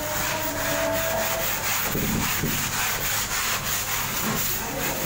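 Handheld eraser scrubbing writing off a whiteboard: a run of faint back-and-forth rubbing strokes, with a couple of soft knocks a little past one and a half seconds in.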